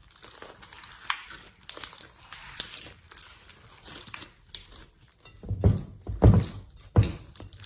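Thick glittery slime being stretched and squeezed by hand, giving a run of small sticky crackles and pops. From about five and a half seconds in come several louder, deeper squelches as the slime is squashed and pressed down into the glass bowl.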